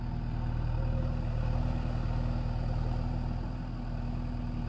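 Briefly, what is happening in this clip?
JCB 3DX backhoe loader's diesel engine running steadily while the backhoe arm digs.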